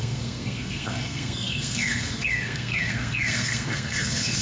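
A bird sings a quick series of about five short falling whistled notes, roughly two a second, over a steady low hum.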